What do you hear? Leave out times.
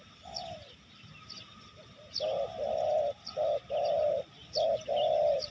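Spotted doves cooing.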